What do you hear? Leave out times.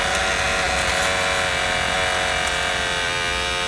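Electric motors of a Huina radio-controlled toy excavator whirring, the whine wavering and shifting in pitch as the boom, arm and bucket dig and the upper body swings.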